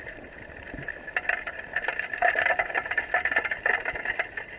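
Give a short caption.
River current heard through an underwater camera's microphone.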